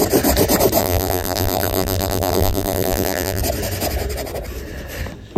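A wooden graphite pencil scratching back and forth on paper in quick hatching strokes, several a second, as an area is shaded in. The strokes get quieter and die away near the end.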